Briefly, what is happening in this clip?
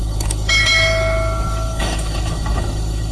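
Steady diesel engine drone from a backhoe loader and tractor at work.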